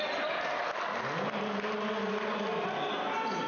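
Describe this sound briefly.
Basketball dribbling and bouncing on a hardwood court during a game, with a crowd's voices and shouts echoing through a large gym.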